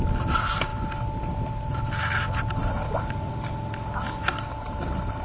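Pool water splashing as a swimmer moves at the pool edge and pulls himself up, with two splashy bursts about half a second and one and a half seconds in. A steady low rumble and a faint steady hum run underneath.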